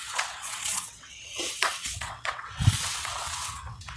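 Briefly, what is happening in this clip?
Ab wheel rolling out and back on a concrete floor: faint gritty rolling noise that comes and goes.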